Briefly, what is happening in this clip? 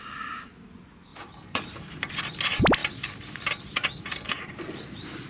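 A metal hurricane lantern being refilled with fuel from a plastic bottle: repeated clinks and knocks of the lantern and bottle being handled, with some liquid pouring.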